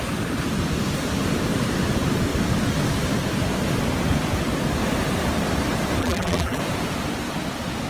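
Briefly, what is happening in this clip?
Rough, wind-lashed surf crashing steadily on a sandy beach, with strong wind buffeting the microphone.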